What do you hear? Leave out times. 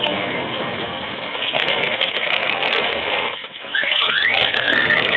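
Traxxas Stampede VXL RC truck running hard on a 3S LiPo: its brushless motor and gears whine over a rough hiss of tyre and road noise.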